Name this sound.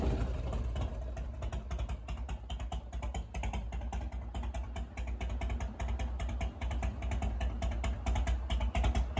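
motorcycle engine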